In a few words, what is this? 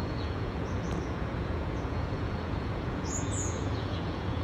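bird chirps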